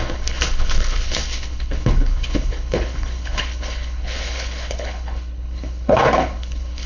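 Clear plastic shrink-wrap torn and crinkled off a box of trading-card packs, with the foil packs handled, in many short crackling rustles and one louder rustle about six seconds in.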